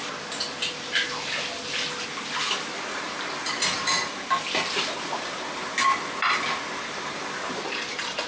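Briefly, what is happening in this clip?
Dishes being set into a metal wire dish-drying rack: glasses, a frying pan and a glass lid give scattered clinks and knocks over a steady hiss.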